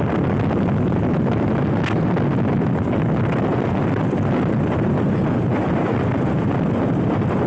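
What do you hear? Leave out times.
Wind blowing hard across a phone's microphone: a loud, steady rushing noise that buries everything else.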